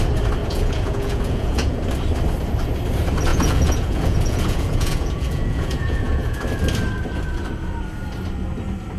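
Heuliez GX337 all-electric bus riding, heard from inside at the front: low road rumble with scattered clicks and knocks. About halfway through, the electric drive's whine falls steadily in pitch as the bus slows.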